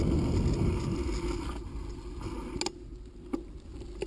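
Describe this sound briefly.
Bicycle rolling along a dirt forest road.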